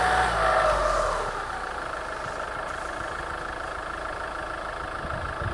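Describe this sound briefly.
UAZ Patriot SUV engine revving up and down as the vehicle works through deep snow on a tow strap.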